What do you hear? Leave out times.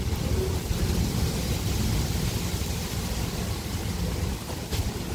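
Gusty wind as a summer thunderstorm approaches, buffeting the microphone with a steady low rumble over a soft hiss.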